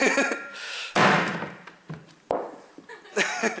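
A heavy volcanic bomb, a block of rock, dropped onto the stage floor, landing with one loud thud about a second in that rings on in the hall, followed by a lighter knock.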